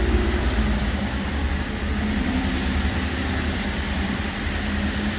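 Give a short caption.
Traffic on a rain-soaked road in heavy rain: trucks and cars passing with a loud tyre hiss over an engine rumble.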